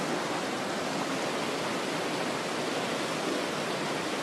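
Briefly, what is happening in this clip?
Steady rushing of a shallow mountain river running over rocks.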